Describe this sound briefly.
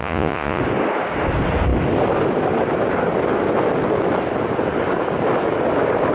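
Jet airliner's engine roar, loud and steady, mixed with wind buffeting the microphone.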